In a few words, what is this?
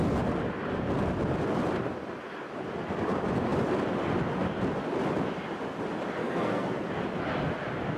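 jet airliner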